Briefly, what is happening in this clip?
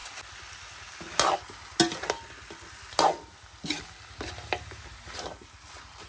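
A metal ladle scrapes and knocks against a metal wok as goose pieces in chili paste are stirred and fried, over a steady sizzle.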